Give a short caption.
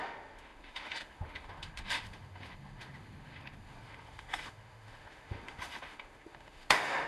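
Gunshots fired one at a time at an uneven pace, each a sharp crack with a short echo.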